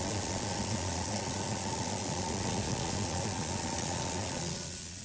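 Steady machine running noise with a low hum and rumble, which drops away near the end.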